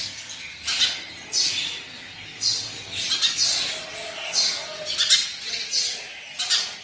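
Female house sparrow calling: short, harsh chirps repeated irregularly, about one or two a second.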